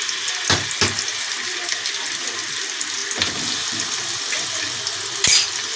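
Eggs frying in hot ghee in a metal pan: a steady sizzle, with a few sharp clicks and taps as a second egg goes in, the loudest near the end.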